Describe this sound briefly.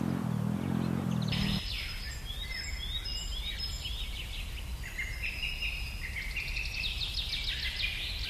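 Many small birds chirping and twittering in a dense chorus.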